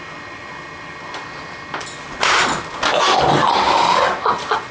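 A single sharp smack about two and a half seconds in, followed by nearly two seconds of rustling, scuffling noise with a few short knocks.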